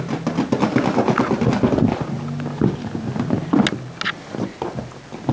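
A cat's claws scrabbling and a stick tapping on a leather sofa: a fast run of scratches and clicks, then two sharp clicks about three and a half seconds in.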